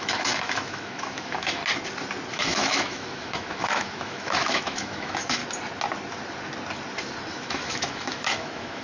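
Hard plastic body parts of a child's ride-on toy clicking and knocking as they are handled and the outer shell is taken off: a dozen or so irregular sharp clacks.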